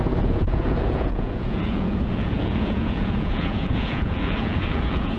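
Wind buffeting the microphone over the low rumble of harbor tugboat engines and churning wash as the tugs push an aircraft carrier. A faint steady hum joins about one and a half seconds in.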